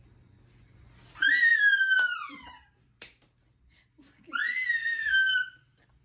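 Two high-pitched vocal squeals, each about a second long and sliding down in pitch, with a short sharp click during the first.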